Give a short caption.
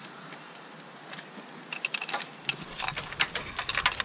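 A car wiring loom and its plastic connectors being handled and pushed into place in an engine bay: scattered light clicks and rustling.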